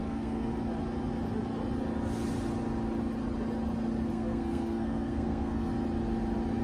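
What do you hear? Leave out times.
New York City subway train standing at the platform with its motors and equipment running.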